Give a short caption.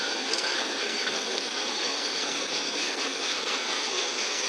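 Two Bachmann GP40 model diesel locomotives pulling a small model freight train along the track.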